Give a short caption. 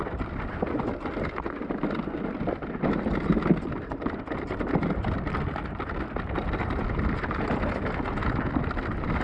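Wind buffeting the microphone over tyre noise from a Cube Stereo Hybrid 160 e-mountain bike riding a rough trail.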